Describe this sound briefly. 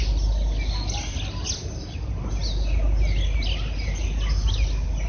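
Many small birds chirping and calling together in morning birdsong, short high twitters scattered all through, over a faint steady low background hum.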